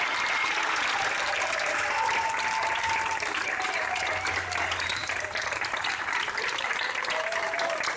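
Audience applauding loudly, with a few voices calling out over the clapping; the clapping eases off slightly in the second half.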